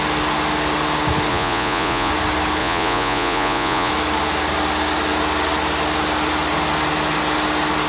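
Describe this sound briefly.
A steady, unchanging hum with a constant hiss over it and a faint fast pulsing underneath.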